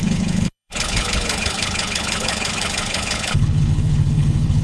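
Car engine running with a steady low rumble. It is broken by a brief dead gap just under a second in and changes abruptly in tone a few seconds later, like separate clips of engine sound cut together.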